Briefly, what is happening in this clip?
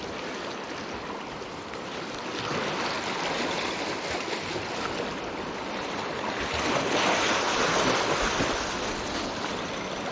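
Small sea waves washing in and breaking over shoreline rocks.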